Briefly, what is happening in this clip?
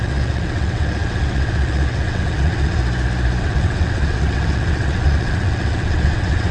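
Engine of a large wheeled construction machine idling steadily.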